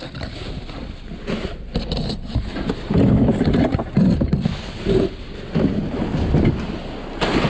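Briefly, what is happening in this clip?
Clear plastic trash bags rustling and being shifted around inside a metal dumpster, with scattered bumps and knocks.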